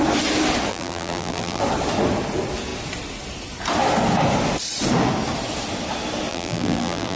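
Latex mattress rolling machine working, a steady mechanical clatter and rumble with knocks, with a short loud hiss about five seconds in.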